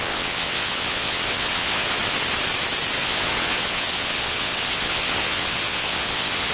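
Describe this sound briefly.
Loud, steady rush of wind over a camera mounted under a small airplane's wing in flight: an even hiss, brightest in the high range, with no engine note standing out.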